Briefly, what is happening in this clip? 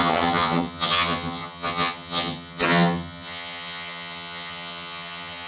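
A metal spoon stirring and scraping inside an aluminium pot of thick crab curry, with clinks against the pot's sides, in two bouts.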